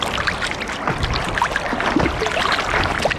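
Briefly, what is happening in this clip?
Sea water splashing and sloshing as a swimmer strokes and kicks through shallow water, heard from a camera held right at the surface, with a continuous run of small irregular splashes.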